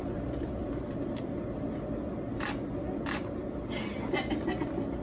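Steady low room hum with two sharp clicks about half a second apart near the middle, and a brief faint voice shortly after.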